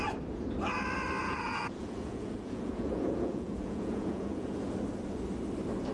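A man's two high, held wails of panic, about a second each, over the steady low rumble of a ship's engine room and turning propeller shaft.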